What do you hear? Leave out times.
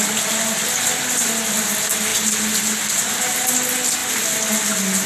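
Steady hiss like rain falling, with scattered faint ticks.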